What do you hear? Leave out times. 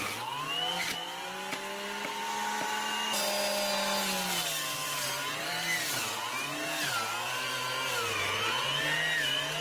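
Electric juicer motor starting and running with a steady whine.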